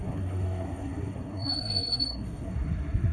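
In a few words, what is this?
bus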